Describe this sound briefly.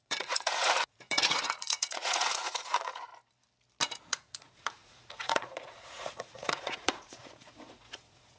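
Pour-over coffee being made: a metal spoon clicks against a paper filter in a ceramic dripper as ground coffee is scooped in.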